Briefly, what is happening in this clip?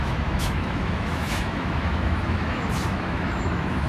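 Steady low rumble of outdoor background noise, with several short high hisses spread through it.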